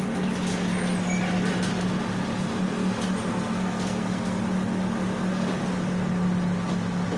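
Tatra T3 tram in motion, heard from inside the passenger cabin: a steady low hum over an even running noise, with a few faint clicks.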